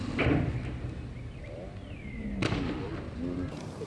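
Inline skates striking a wooden takeoff ramp and the asphalt during a freestyle high jump: a dull thump about half a second in, then a sharp clack about two and a half seconds in, the loudest sound.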